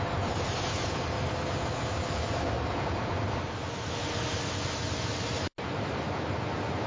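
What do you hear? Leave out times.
Steady industrial noise of a large assembly hall: an even hiss and rumble with faint steady hums.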